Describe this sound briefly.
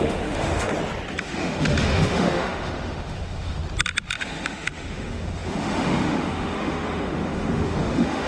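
Small waves breaking and washing up a pebble beach.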